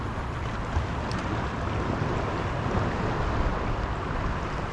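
Steady wind noise on the microphone over the wash of shallow sea water.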